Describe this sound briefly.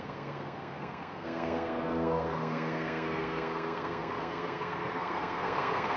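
Electric commuter trains passing on the line: a steady roar of wheels on rails that cuts off suddenly after about two thirds of the time, with a steady, pitched motor hum as a train comes and goes.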